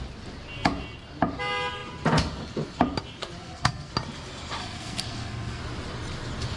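A heavy butcher's knife chopping goat meat on a wooden chopping block: a series of irregular sharp knocks. A vehicle horn toots briefly about one and a half seconds in over a low background hum of traffic.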